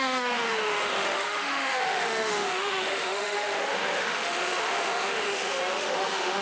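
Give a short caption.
Several midget race car engines running together at racing speed, each one's pitch repeatedly rising and falling as the cars rev and pass by, with the notes overlapping.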